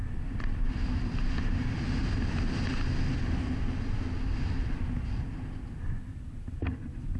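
Wind rushing over a helmet camera's microphone and the rumble of mountain-bike tyres rolling fast over grass and dirt, with a sharp knock about six and a half seconds in.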